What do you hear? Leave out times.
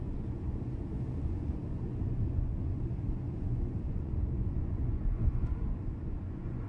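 Steady low rumble of a car driving at street speed, road and tyre noise heard from inside the cabin.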